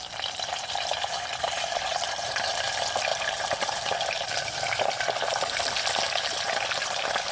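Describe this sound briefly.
Pieces of boiled pork intestine deep-frying in hot oil, the oil sizzling and crackling hard.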